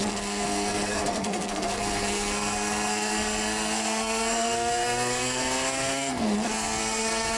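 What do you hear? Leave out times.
Classic 350cc racing motorcycle engine running hard, heard from a camera mounted on the bike, its pitch holding high and drifting slowly.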